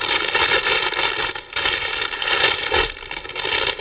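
Clear plastic bags crinkling loudly as they are handled, small packets of diamond painting drills being pushed into a larger bag, with a couple of brief pauses.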